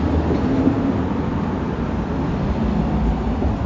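Steady city street traffic: passing vehicles making a continuous rumble and hiss. A thin, high steady whine comes in about two and a half seconds in.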